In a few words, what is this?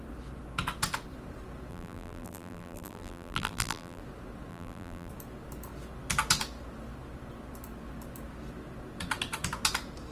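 keyboard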